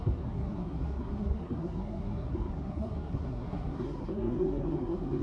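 Class 378 electric multiple unit heard from inside while running: a steady low rumble of wheels on track, with a thin traction-motor whine that grows stronger in the second half.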